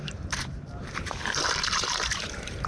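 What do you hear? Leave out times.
Rubber-coated work gloves rubbing and scraping a small corroded coin.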